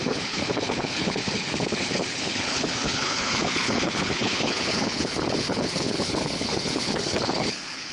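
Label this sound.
road traffic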